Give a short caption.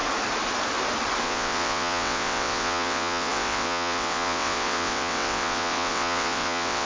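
Waterfall pouring into a pool.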